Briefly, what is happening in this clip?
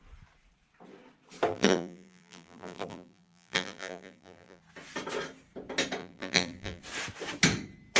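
Irregular metal knocks and clanks from working a welded bumper bracket loose on a van body.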